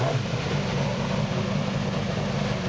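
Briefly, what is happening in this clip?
IndyCar's Honda V8 engine running with the car standing still.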